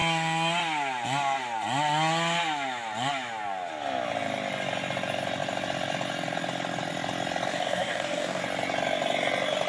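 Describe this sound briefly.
Stihl MS 382 two-stroke chainsaw ripping a mahogany log lengthwise into boards.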